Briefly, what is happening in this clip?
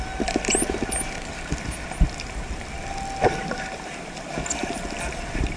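Hawaiian spinner dolphins whistling underwater: many short, high whistles that sweep up and down in pitch, with scattered clicks over a low water rumble.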